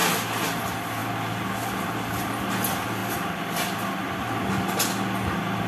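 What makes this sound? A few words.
plastic bag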